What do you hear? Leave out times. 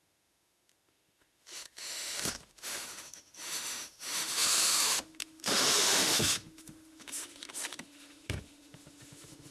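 Power drill with a hole saw spinning up briefly.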